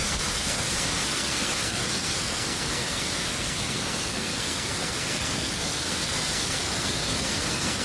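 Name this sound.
ambient noise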